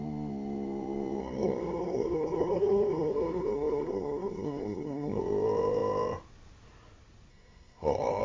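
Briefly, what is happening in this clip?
A person's voice holding long, low sustained notes, four of them separated by short pauses, its main resonance drifting slowly up and down, as a practised vocal technique.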